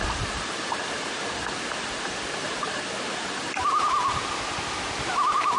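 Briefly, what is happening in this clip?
Common loon calling.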